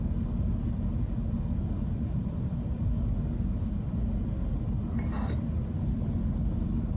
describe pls
Soundscapes > Urban
Recorded outside on September 1st at Hyperion Coffee, Ypsilanti, MI. Recorded on iPhone 13 mini. A quiet Labor Day, the clinking of a glass or plate here and there.
coffee, holiday, quiet